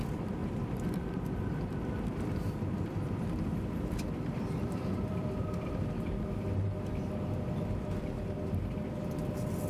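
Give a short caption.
Airbus A321-200 cabin noise during the landing rollout: a steady low rumble from the engines and the wheels on the runway, with a few steady engine tones that shift slightly in pitch and a couple of light bumps.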